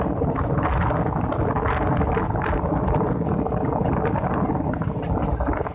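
Passenger train coach running at speed: a loud, steady rumble with quick rattles and knocks from the running gear, mixed with wind rushing over the microphone.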